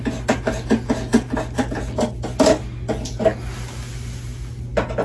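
Screwdriver backing a cover screw out of the front of an electrical panel: a run of small clicks at about three or four a second, then a brief faint scrape about three seconds in and a few more clicks near the end.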